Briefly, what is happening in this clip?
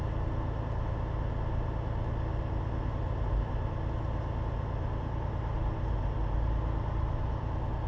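Peterbilt semi truck's diesel engine running, heard from inside the cab as a steady low drone with road and cab noise.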